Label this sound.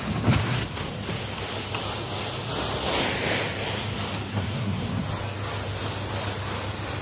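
water spray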